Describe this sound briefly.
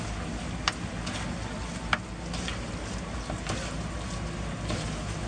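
Pink plastic spatula stirring thick, crumbly bait dough in a basin, giving irregular sharp clicks and scrapes as it knocks against the bowl. A steady low rumble runs underneath.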